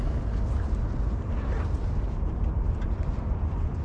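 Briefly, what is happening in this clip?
Wind rumbling steadily on the microphone, with a few faint clicks.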